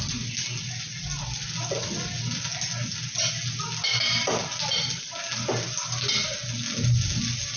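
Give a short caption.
Food sizzling on the hot top plate of an electric raclette grill, a steady frying hiss.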